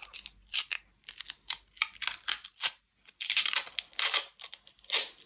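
Fingers handling a true-wireless earbud charging case and picking at its clear plastic protective film: scattered small clicks, taps and crinkles, a few sharper ones in the second half.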